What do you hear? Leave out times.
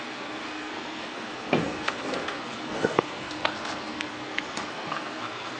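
Steady background hiss.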